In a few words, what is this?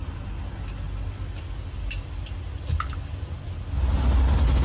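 vehicle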